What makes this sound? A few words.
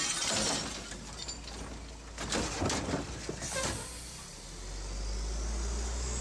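garbage truck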